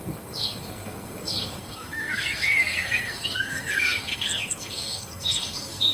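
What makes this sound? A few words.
songbird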